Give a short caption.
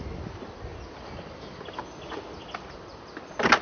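Outdoor ambience while walking.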